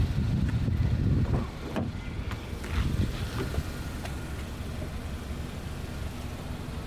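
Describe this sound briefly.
Hyundai Veloster 1.6 GDI engine idling steadily with a low, even hum.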